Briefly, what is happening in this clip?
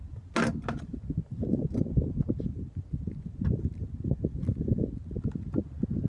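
Kick scooter in use on asphalt.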